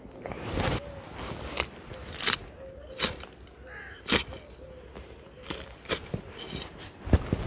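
Carrot tops being cut by hand: irregular sharp snips and crunches of the stems and leaves, roughly one a second.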